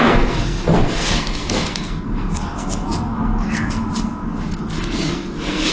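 Grooming scissors snipping a small dog's clipped coat: a string of short, sharp snips through the later part, after a brief rustle of handling at the start.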